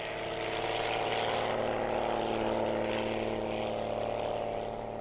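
Single-engine propeller light plane at full take-off power, its engine and propeller giving a steady, even-pitched drone. It grows louder to a peak a little over two seconds in, then fades as the plane lifts off and climbs away.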